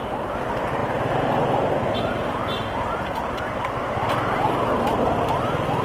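Emergency siren heard faintly, a quick string of short rising sweeps, over the low steady rumble of a motorcycle riding along.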